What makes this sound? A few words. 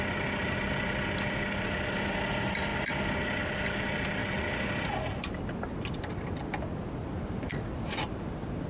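lathe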